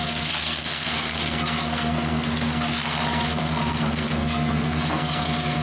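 Tracked forestry mulcher running steadily under load, its engine and hydraulic rotor head shredding brush and undergrowth. The engine's steady low drone carries a thin steady whine and the dense crackle of shredded material.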